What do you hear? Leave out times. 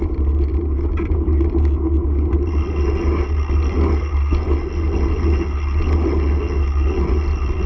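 Mountain bike descending a gravel and rocky trail at speed: wind buffets the handlebar-mounted camera's microphone with a heavy low rumble, over tyres crunching on stones and the bike rattling.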